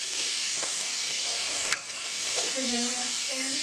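Bison meatballs sizzling steadily as they brown in oil in a cast-iron skillet, with one sharp click about two seconds in.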